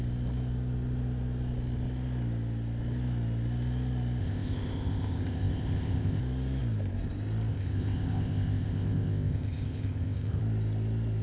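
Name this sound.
ATV engine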